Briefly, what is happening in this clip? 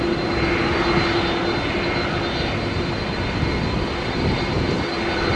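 Jet airliner engines running at low taxi power, a steady whine over a low rumble.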